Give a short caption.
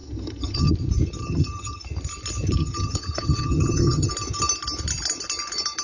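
A metal livestock bell clanking on a flock of sheep on the move.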